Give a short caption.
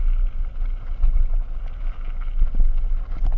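Canyon Spectral AL mountain bike riding fast down a dirt forest singletrack: a constant deep rumble of wind buffeting the microphone, with tyre noise on the dirt and frequent small rattles and knocks from the bike going over bumps.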